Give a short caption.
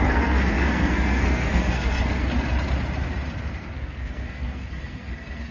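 Class 37 diesel-electric locomotive 37418 passing close by, its English Electric V12 diesel engine rumbling.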